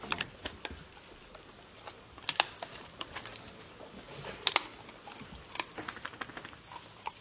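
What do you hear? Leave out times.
Dogs gnawing raw meaty bones: scattered sharp cracks and clicks of teeth on bone, a few standing out loudly, with light clinks of metal tie-out chains.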